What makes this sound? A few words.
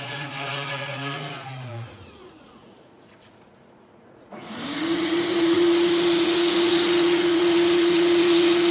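CNC router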